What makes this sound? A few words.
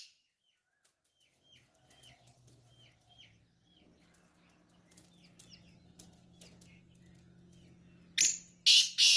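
francolin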